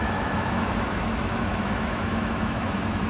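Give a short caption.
A Mercedes CLC 200's four-cylinder petrol engine idling steadily.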